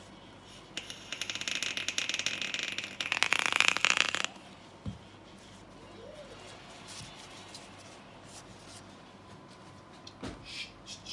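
Rebuildable tank atomizer coil sizzling and crackling while it is fired and drawn on, for about three seconds and louder towards the end, followed by a few sharp pops near the end. The vaper takes the popping for spit back from an over-saturated wick.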